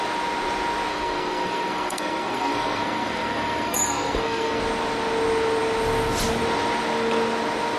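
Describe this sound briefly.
Steady machinery hum with a few held tones, broken by scattered clicks and knocks and three brief metallic rings or clinks.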